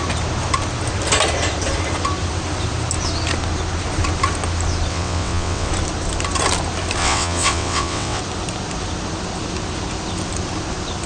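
Keys and metal clips jangling and clinking a few times as the gear hung from a waist pack moves, over a steady low hum that fades out about seven and a half seconds in.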